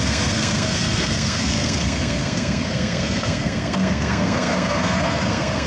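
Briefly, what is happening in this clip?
Kobelco SK200-10 hydraulic excavator's diesel engine running steadily under load as it swings and dumps rock into a dump truck.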